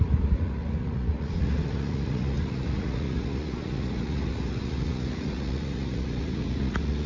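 Steady low hum of a running vehicle engine, with a rushing noise coming in about a second in.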